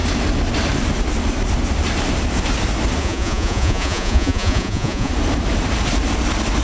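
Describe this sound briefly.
Freight train's autorack and intermodal cars rolling steadily past: continuous wheel-on-rail rumble with wheels clicking over the rail joints.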